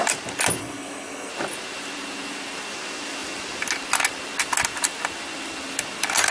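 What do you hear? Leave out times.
Sharp clicks and light rattles in three short clusters.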